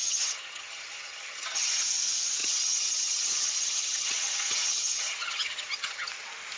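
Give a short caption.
A hot metal rod sizzling as it sears burn marks into a wooden hatchet handle. The hiss is high and comes in two long stretches with a short break.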